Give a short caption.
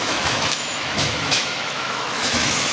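Ice hockey play.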